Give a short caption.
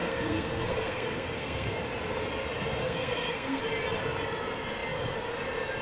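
Double-stack intermodal freight cars rolling past at speed: a steady rumble of steel wheels on rail, with wavering high-pitched wheel squeals sliding up and down over it.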